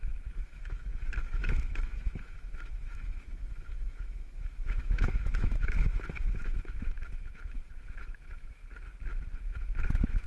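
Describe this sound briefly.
A steel-frame touring bicycle rolling fast down a rough gravel trail: wind rumbling on the microphone, with tyres crunching over stones and the bike rattling and knocking over bumps.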